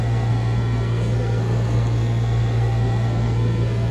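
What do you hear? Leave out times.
Steady low hum of a truck-mounted crane's engine running at a constant speed.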